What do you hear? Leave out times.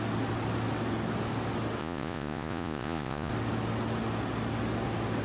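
Steady low hum and fan-like hiss of a Yokohama Municipal Subway 3000S-series train standing at an underground platform, its air conditioning and auxiliary equipment running.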